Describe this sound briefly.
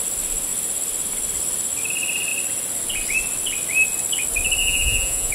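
Dawn insect chorus of crickets and cicadas, a steady high-pitched drone, with a bird calling in bouts of short high notes, some sliding down, several times over.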